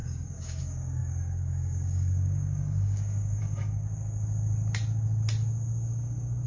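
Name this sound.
rooster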